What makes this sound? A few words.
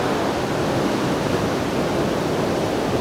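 rushing noise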